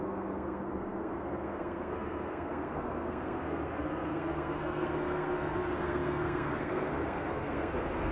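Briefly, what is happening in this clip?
Boeing 787-8 airliner's turbofan engines spooling up for take-off.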